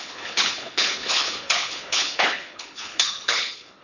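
Airsoft gunfire inside a metal-walled repair bay: an uneven string of sharp cracks and metallic clacks, two to three a second, as shots go off and BBs strike metal cabinets and machinery.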